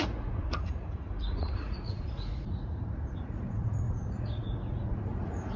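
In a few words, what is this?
cordless drill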